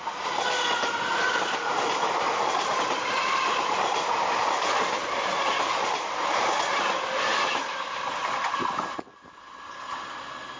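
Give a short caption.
DART electric commuter train passing close by.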